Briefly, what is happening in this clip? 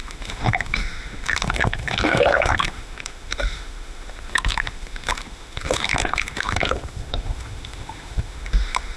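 Water sloshing and gurgling around a camera held at or just under the sea surface while snorkeling, with irregular splashes and bubble pops.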